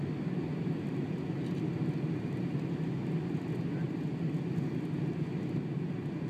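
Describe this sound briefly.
Boeing 747 cabin noise on final approach with the flaps extended: engine and airflow noise heard from a window seat over the wing, a steady low rumble that stays even throughout.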